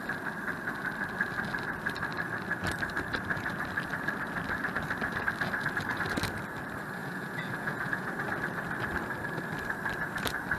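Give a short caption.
Miniature 5-inch gauge live-steam locomotive running along the track, with a fast, even beat and a few sharp clicks.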